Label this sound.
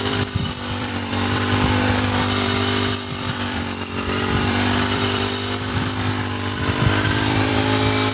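brush cutter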